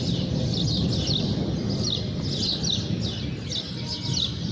Soundscapes > Nature
Sound-of-Nature-With-Thunderstorm 1
Hear the thunder storm sound, great for making a video or as a background audio for game makers !!
thunder, rolling-thunder, weather, thunderstorm, thunder-storm, nature